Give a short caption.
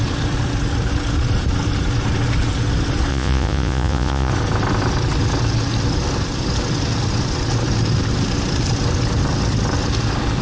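Honda 90 four-stroke outboard motor running steadily at low trolling speed, a constant hum over the rush of water and wind.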